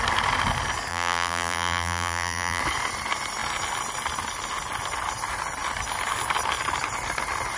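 Plastic toy car pushed by hand along a rough concrete wall, its wheels rolling with a steady rushing noise.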